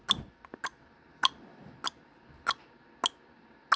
Sound effects > Human sounds and actions
Just clicking my tongue away.